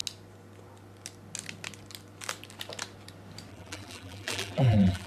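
Dry, stiff animal sinews being handled and set down: irregular crinkly rustling and crackling clicks. Near the end comes a short falling grunt, as someone bends down.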